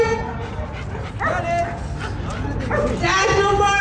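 Long-coated German Shepherd whining in high, drawn-out whines. One fades out just after the start, a fainter one comes about one and a half seconds in, and a loud one begins near the end.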